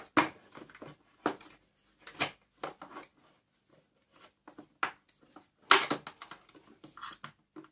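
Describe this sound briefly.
Hard plastic motor housing of an industrial vacuum cleaner clicking, knocking and creaking irregularly as it is worked and prised apart by hand with a tool.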